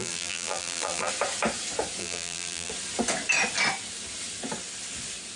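Onions and shimeji mushrooms sizzling as they are stir-fried in a pan, with a utensil clicking and scraping against the pan as they are stirred, including a louder cluster of knocks about three and a half seconds in.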